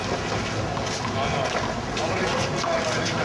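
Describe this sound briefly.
One-wall handball being played: the rubber ball slaps sharply and irregularly off the hand, the concrete wall and the ground, many short smacks, with players' voices calling out.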